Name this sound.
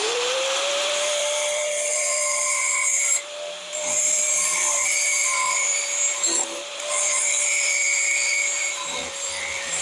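angle grinder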